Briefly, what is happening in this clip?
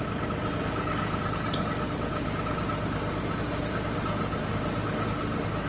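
Micro excavator's small diesel engine running steadily as the machine digs and swings, with a steady high whine over the engine note.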